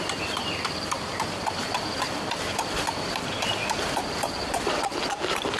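Rhythmic clicking, about four sharp clicks a second, over a faint steady high-pitched hum.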